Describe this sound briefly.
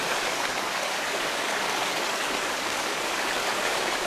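Shallow mountain creek running over rocks close by, a steady even rushing.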